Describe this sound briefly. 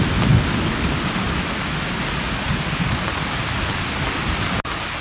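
Steady rain falling on the leaves of the tree canopy.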